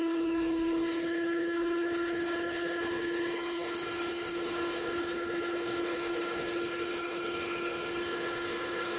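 Personal bullet-style blender's motor running at full speed, grinding digestive biscuits into crumbs. It spins up at the start, holds a steady whine for about eleven seconds, and winds down near the end.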